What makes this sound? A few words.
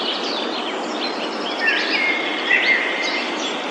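songbird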